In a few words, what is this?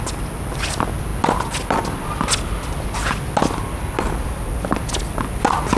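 tennis ball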